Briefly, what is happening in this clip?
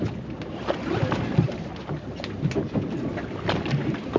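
Wind buffeting the microphone aboard a boat at sea, with scattered knocks and clicks of handling on deck.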